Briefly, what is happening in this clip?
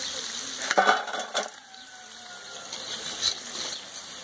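Potato pakoras frying in hot oil in a metal wok: a steady sizzle.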